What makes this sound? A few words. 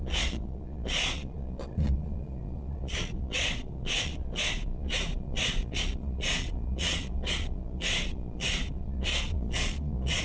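vegetable peeling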